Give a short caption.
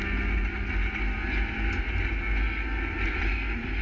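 Renault Twingo R1 rally car's four-cylinder engine running hard on a stage, heard from inside the stripped cabin, with heavy low rumble and road noise.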